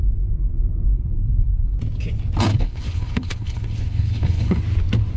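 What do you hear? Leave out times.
Inside a Mazda car's cabin as it drives: a steady low engine and road rumble.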